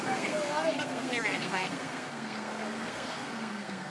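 Several people talking and chatting at once nearby, their voices overlapping.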